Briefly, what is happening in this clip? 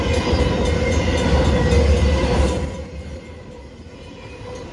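BNSF intermodal freight train rolling through a grade crossing: steady rumble and clatter of the cars on the rails, with the crossing signal bells ringing.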